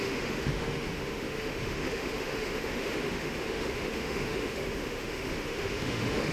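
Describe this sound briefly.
Steady rushing of sea surf and wind.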